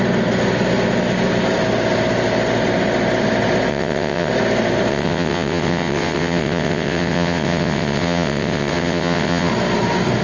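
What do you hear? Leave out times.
Rice combine harvester's engine running steadily while its controls are worked.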